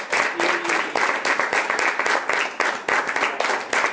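Applause from a small audience: many hands clapping at once in a dense, steady patter.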